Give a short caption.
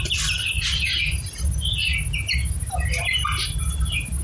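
Birds chirping: many short, high chirps scattered throughout.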